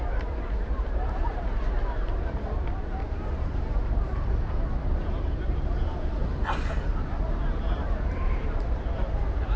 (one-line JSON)
{"title": "Šentilj, Spielfeld, Slovenia - exodus", "date": "2015-10-24 14:42:00", "description": "people after their long paths and many borders, again waiting to continue north\nafter many years of quiet, forgotten checkpoint territory, old border crossing is filled with refugees, police and army, area transformed into huge guarded camp, border exists again ...", "latitude": "46.69", "longitude": "15.65", "altitude": "296", "timezone": "Europe/Ljubljana"}